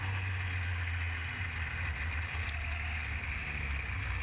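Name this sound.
race car engine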